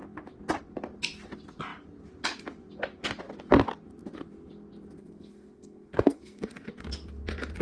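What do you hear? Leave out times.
Hand tools and plastic body panels on a Razor Dirt Quad being handled: scattered clicks, knocks and scrapes of tool on bolts and plastic as a footrest panel is unfastened, with a few sharper knocks standing out.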